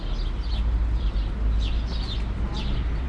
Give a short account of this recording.
*Best listening experience on headphones. Engaging sound events within a clear acoustic space of the forecourt of the main station of Weimar. Radiogenic voices, movements, birds and people. Major city arrivals and transits take place here. Stereo field is vivid and easily distinguishable. Recording and monitoring gear: Zoom F4 Field Recorder, LOM MikroUsi Pro, Beyerdynamic DT 770 PRO/ DT 1990 PRO.